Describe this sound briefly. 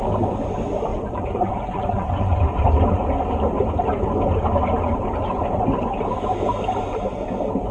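Underwater sound in a swimming pool.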